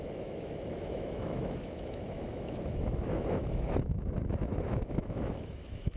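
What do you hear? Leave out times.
Wind buffeting the microphone of a camera mounted on a paraglider in flight: a steady, fluttering rush of airflow.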